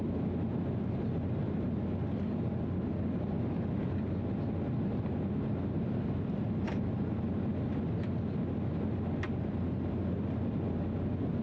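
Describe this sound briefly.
Steady cabin drone of an Embraer 190 in flight: rushing air and the hum of its General Electric CF34-10E turbofans, heard from a cabin seat, with a faint steady whine on top.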